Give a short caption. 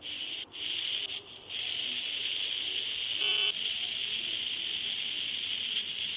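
Hiss from a superregenerative 433 MHz receiver module through a small speaker, cut into silence again and again by short presses of a 1-watt handheld transmitter's push-to-talk: each carrier quiets the receiver.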